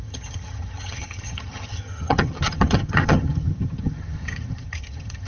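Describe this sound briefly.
Low steady rumble of a stopped vehicle's cabin.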